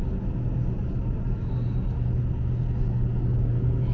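A passenger train in motion, heard from on board: a steady low rumble with a constant hum.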